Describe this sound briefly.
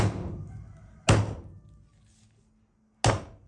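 Knife and beef rib roast knocking against a wooden cutting board while the roast is cut into rib steaks: about a dozen irregular thunks, with rubbing and scraping between them.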